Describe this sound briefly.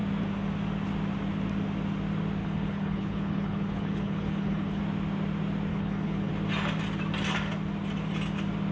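Cordless drill running in several short bursts.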